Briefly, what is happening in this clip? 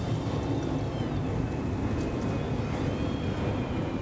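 Pool pump motor running.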